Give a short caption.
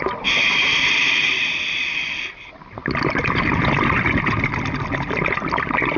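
Scuba regulator breathing underwater. A steady hiss on each inhale alternates with a longer, louder bubbling rush of exhaled air: two full breaths.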